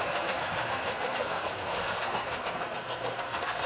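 Steam locomotive working past with its train, the exhaust chuffing and the wheels clattering on the rails in a quick, even rhythm.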